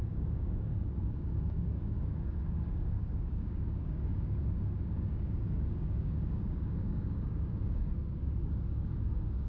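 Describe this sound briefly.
Steady rumble of a car driving at speed on a wet highway, heard inside the cabin: engine and tyre noise with no change throughout.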